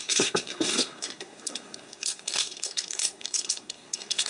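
Hard plastic toy train-robot parts being handled and snapped together: a run of sharp, irregular clicks and small clatters.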